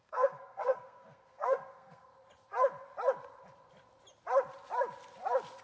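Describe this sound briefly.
Squirrel dog barking treed at the base of a tree, short sharp barks in quick clusters of two or three, telling that a gray squirrel is up the tree.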